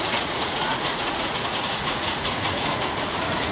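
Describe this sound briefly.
Steel roller coaster train running along its track.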